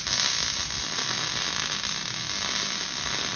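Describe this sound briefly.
MIG welding arc from an HTP MIG welder laying a weld on steel plate.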